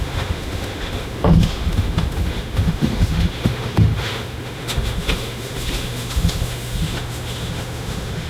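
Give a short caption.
Bumps, knocks and footsteps of a mattress being carried up a flight of stairs.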